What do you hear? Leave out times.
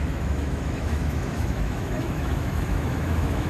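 City street traffic at an intersection.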